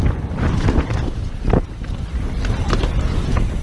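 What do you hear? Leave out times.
Wind buffeting the microphone of a mountain bike's camera and the bike rattling over a rough dirt downhill trail at speed. A few sharp knocks come through.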